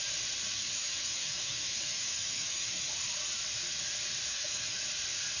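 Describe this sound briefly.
A steady, loud hiss.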